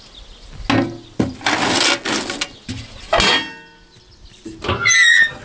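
Metal lids of a Traeger pellet grill being handled: a series of knocks and clanks, the loudest about three seconds in with a short metallic ring. A brief wavering high call comes near the end.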